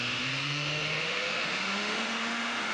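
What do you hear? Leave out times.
Motorcycle engine at speed, heard from the following bike: the revs climb and fall back again and again with throttle and gear changes through the corners. Steady wind rush runs underneath.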